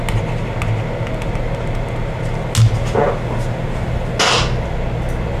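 A sharp click about two and a half seconds in, then a short swishing noise a second and a half later, the loudest sound, and a fainter click near the end, over a steady low hum.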